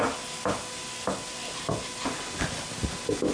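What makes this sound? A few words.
handling noise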